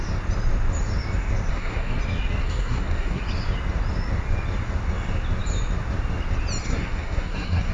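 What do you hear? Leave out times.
Scattered short bird chirps and calls over a low, steady background rumble.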